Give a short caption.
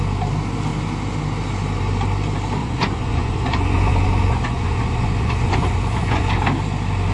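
JCB backhoe loader's diesel engine running steadily while the backhoe arm digs mud.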